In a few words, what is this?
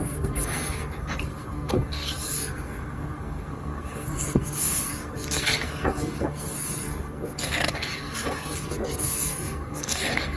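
page turning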